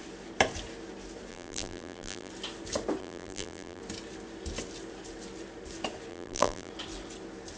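Plastic meat and potato masher pressing and chopping through drained canned albacore tuna in a glass bowl. It makes about seven short knocks and clicks at irregular intervals, a second or more apart.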